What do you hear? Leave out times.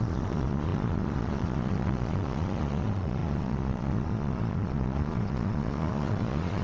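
Moped engine running steadily on the move, with wind rushing over the microphone.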